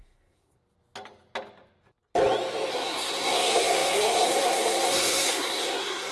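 Abrasive chop saw cutting through steel tubing. It starts suddenly about two seconds in and runs as a loud grinding cut with a high whine that sags slowly as the wheel bites into the tube. Before it come a couple of short knocks.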